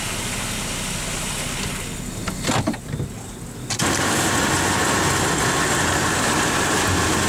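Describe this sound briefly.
Jeep Grand Cherokee's engine running as the SUV pushes through muddy water.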